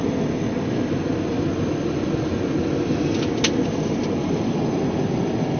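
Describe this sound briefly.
Steady low cabin noise of an airliner in flight, heard from inside its lavatory.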